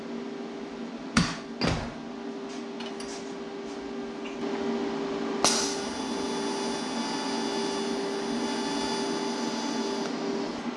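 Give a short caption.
Steel parts and tools clanking and knocking as they are handled and fitted.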